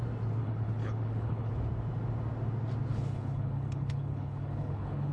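Car engine and road noise heard from inside the moving cabin: a steady low drone that rises slightly in pitch a little past halfway through.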